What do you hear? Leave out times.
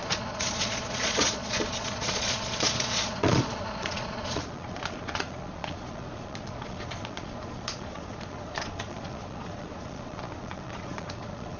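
Small clicks, taps and rustles of things being handled.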